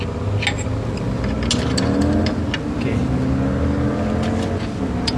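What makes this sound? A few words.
wrench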